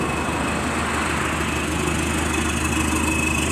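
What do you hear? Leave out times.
Toyota 1KZ four-cylinder turbodiesel engine idling steadily, with a steady high whine over the engine sound.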